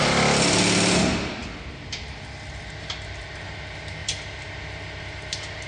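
A handheld power tool runs at steady speed and stops about a second in. A few light clicks and taps follow over quiet shop background.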